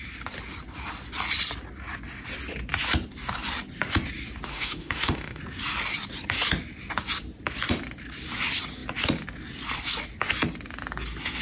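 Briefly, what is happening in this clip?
Matte-finish tarot cards dealt one at a time onto a pile on a wooden table.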